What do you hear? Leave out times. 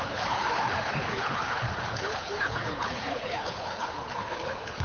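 Busy badminton hall: many voices talking and calling, echoing in the large hall, with scattered sharp knocks of rackets hitting shuttlecocks.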